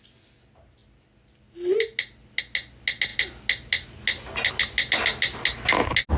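A string of sharp clicks or taps starting about one and a half seconds in, coming faster and louder, with a short low rising tone at their start. They cut off abruptly near the end, giving way to a steady rushing background noise.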